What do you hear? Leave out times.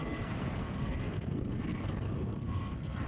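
Airbus A310 (RCAF CC-150 Polaris) jet engines running as the airliner rolls on the runway.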